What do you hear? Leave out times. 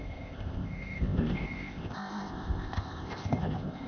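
Forklift's warning beeper sounding a steady series of short high beeps while its engine runs as it moves with a car on its forks.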